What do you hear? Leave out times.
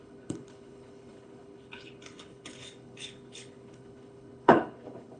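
Metal and glass clinks and knocks as bar tools and liqueur bottles are handled on a stone countertop.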